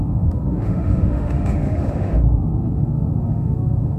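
Steady low rumble of a kayak underway on its Minn Kota electric trolling motor, with a brief rush of higher hissing noise about a second in.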